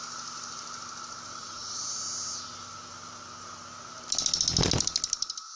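Brood X periodical cicada held between the fingers giving a short buzz of rapid clicks, about a dozen a second, lasting about a second near the end.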